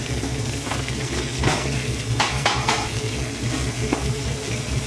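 Sliced onion, mushroom and leek sizzling in melted butter as they start to sweat, with a few short knocks and scrapes of stirring about two to three seconds in, over a steady low hum.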